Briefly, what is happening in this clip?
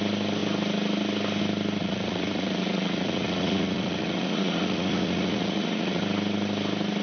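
Cruise boat's engines running under way.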